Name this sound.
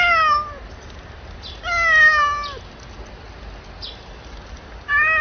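cat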